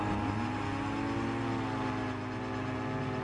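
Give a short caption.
Gas-powered ice augers' small engines running at high revs as they bore holes through river ice, more than one at a time. The engine pitch sags and climbs again several times as the bits bite into the ice and break through.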